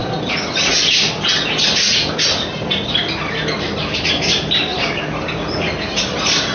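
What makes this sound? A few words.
finch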